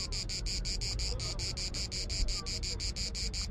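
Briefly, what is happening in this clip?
A single cicada calling with a fast, even train of clicks.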